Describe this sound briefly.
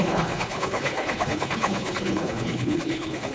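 Wax crayon scribbling on paper in quick back-and-forth strokes, faint.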